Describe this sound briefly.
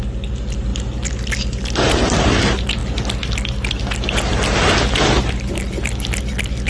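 A kitten licking a paste treat from a squeeze packet: faint, quick, wet licking clicks.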